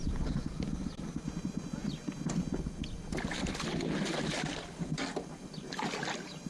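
A hooked bass thrashing and splashing at the surface beside the boat as it is brought in, in several bursts, the biggest about three and a half to four and a half seconds in. A quick run of small clicks and knocks comes before the splashing.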